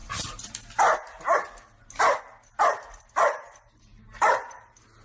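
Dog barking repeatedly: six short, loud barks, spaced about half a second to a second apart, with softer noises just before the first one.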